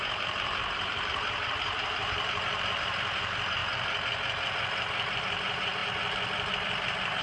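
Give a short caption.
Tow truck engine idling steadily, a constant hum under an even hiss.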